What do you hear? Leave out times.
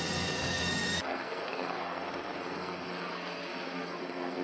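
KUH-1 Surion twin-turboshaft helicopter running.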